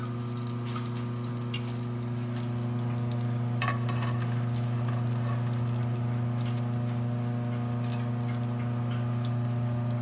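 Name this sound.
frying food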